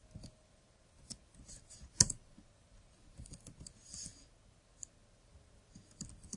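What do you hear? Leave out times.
Computer keyboard typing: quiet, irregular key clicks, with a handful of sharper, louder clicks among them.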